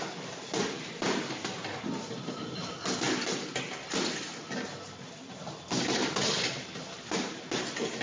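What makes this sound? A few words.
punching bag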